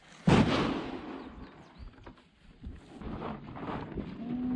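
A sudden loud bang about half a second in, fading over a second or so. Near the end a calf gives a steady low moo.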